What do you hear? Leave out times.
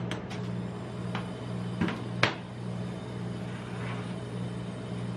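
Metal spatulas tapping and chopping on a steel ice cream roll cold plate, working chopped Snickers into a frozen ice cream base.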